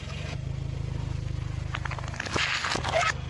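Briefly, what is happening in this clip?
Car engine running low and now and then revving up and down as its tyre rolls slowly over objects, with several bursts of crackling and crunching as plastic cups and bottles are crushed under it.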